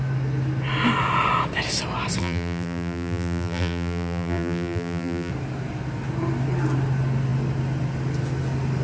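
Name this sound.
delivery robot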